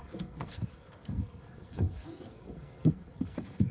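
Irregular low knocks and bumps against the side of a boat, about seven in all and the two sharpest near the end, as a jug line with a hooked catfish is hauled up alongside.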